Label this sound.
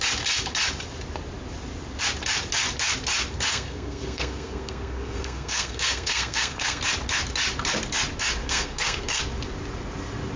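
spray bottle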